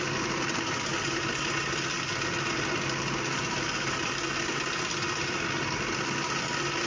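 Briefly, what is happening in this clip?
Food processor motor running steadily at a constant speed, blending cream and condensed milk in its plastic bowl.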